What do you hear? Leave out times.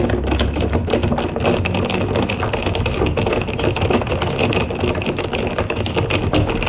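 A spoon stirring milk and coffee in a tall glass, clinking rapidly and unevenly against the glass.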